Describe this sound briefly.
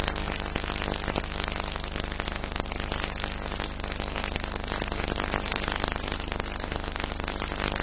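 Steady hiss and low mains hum with faint crackle: the background noise of an old recording, with no clear crowd or match sound in it.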